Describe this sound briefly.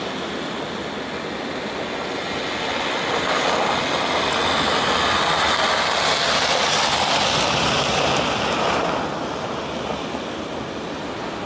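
VW T5 van on studded winter tyres driving past on a snow-covered road.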